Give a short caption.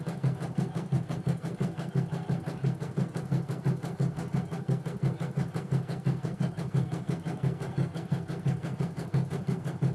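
CNY portable embroidery machine stitching out a design, its needle mechanism running at a steady, even rhythm as the hoop steps along. This is the test stitch-out after its mainboard, LCD and touchscreen were replaced, and it runs without trouble.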